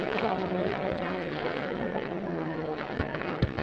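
Players' voices calling across an outdoor football game, with running footsteps on a dirt pitch and two dull thumps a little after three seconds in.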